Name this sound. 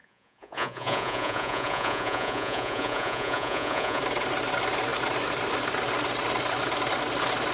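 drill press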